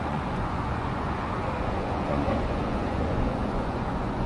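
Steady outdoor background noise of distant traffic, a low, even rumble.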